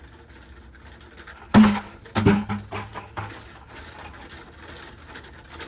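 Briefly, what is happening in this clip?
A battered Harbor Breeze ceiling fan rattling and clattering as it is struck.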